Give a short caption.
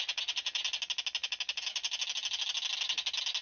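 Juvenile Oriental dollarbird calling without a break.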